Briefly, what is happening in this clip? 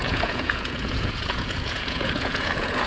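Mountain bike riding down a rough forest trail: wind on the microphone and tyres rolling over dirt and stones, with many small clicks and rattles from the bike.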